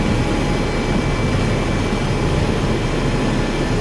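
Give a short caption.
Steady street-traffic rumble beside an idling double-decker bus, with a thin steady hum.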